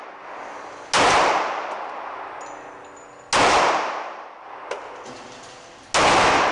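Colt 1911 pistol fired three times, about two and a half seconds apart, each loud shot followed by a long echoing decay off the walls of an indoor shooting range.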